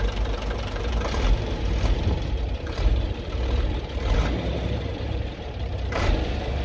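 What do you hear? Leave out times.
Nissan UD truck's NE6 inline-six diesel engine idling steadily.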